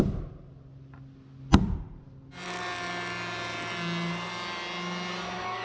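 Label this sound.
electric planer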